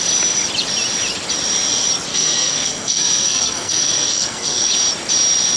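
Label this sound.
insect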